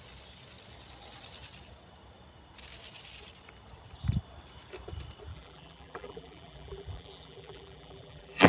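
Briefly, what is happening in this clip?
Night crickets trilling steadily in the grass, with a few faint soft knocks.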